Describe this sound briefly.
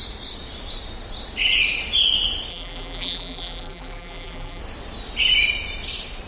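Small birds chirping in short, scattered calls.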